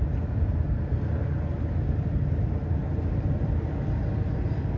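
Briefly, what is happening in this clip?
Flybridge motor yacht's engines running as it cruises slowly past, a steady low rumble.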